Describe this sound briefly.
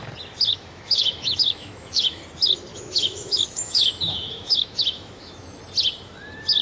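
Small birds chirping over and over in quick, high notes.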